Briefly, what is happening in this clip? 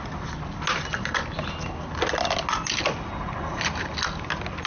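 Hard plastic toys clicking and clattering in irregular knocks as a toy excavator's plastic bucket scoops them up and tips them into a plastic toy dump truck.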